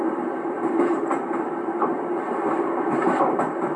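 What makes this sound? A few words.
train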